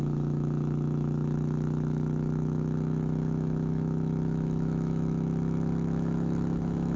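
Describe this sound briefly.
Motorcycle engine and exhaust heard from the rider's seat.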